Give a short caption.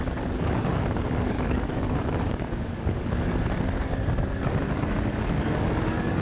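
Heavy wind rushing over the camera's microphone at track speed, with the BMW S1000RR's inline-four engine running underneath.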